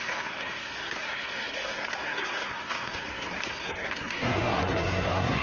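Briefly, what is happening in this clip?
Ice hockey game sound from a broadcast: sticks and puck clacking on the ice amid rink noise, with faint voices.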